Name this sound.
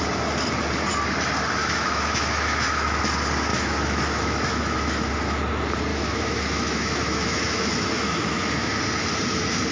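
train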